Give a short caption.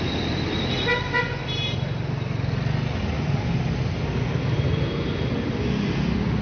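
Street traffic: motor vehicles running past.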